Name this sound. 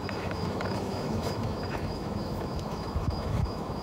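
cricket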